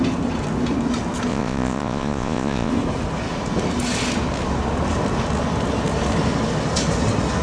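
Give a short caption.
Historic KSW tram railcar running slowly over depot trackwork.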